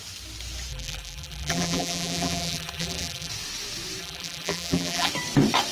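Oil sizzling in a kadai as boiled baby potatoes are tipped into the fried onion and ginger-garlic paste; the sizzle grows louder about one and a half seconds in. Near the end a metal slotted spoon stirs them, knocking against the pan a few times.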